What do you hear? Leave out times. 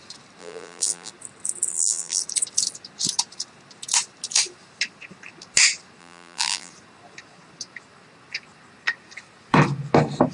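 Packaging being opened by hand.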